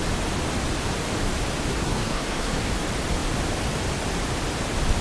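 Steady hiss of a microphone's background noise, an even haze with no other sound in it.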